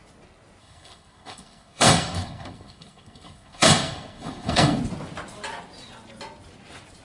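Two loud, sharp knocks about two seconds apart, then a softer knock a second later: the metal knocker (llamador) of a Holy Week procession float, struck by the foreman to call the bearers to lift the stopped float.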